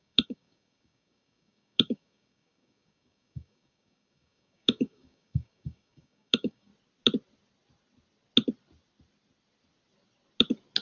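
Computer mouse button clicking, about a dozen sharp clicks, many in quick pairs, at irregular intervals of one to two seconds, with near silence in between.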